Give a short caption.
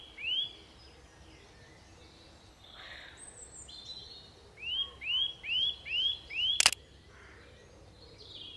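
Woodland birdsong.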